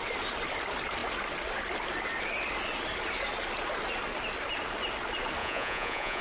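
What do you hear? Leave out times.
Steady rush of running stream water with faint short high chirps now and then.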